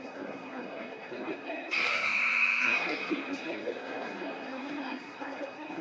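Gymnasium scoreboard horn sounding once, a loud steady buzz for about a second starting about one and a half seconds in, over crowd chatter; it signals the end of a timeout.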